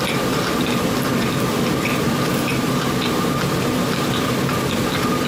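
Close-up chewing of food, with soft, scattered small clicks from the mouth and fork over a steady low background hum.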